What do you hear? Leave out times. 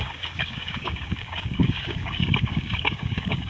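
Muddy paddy water sloshing and swishing unevenly as a long-handled wooden leveling board is dragged through a flooded rice seedbed to smooth the mud.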